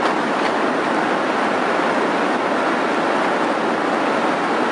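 Steady road noise inside a vehicle cruising at highway speed: an even rush of tyres, engine and wind that holds level without change.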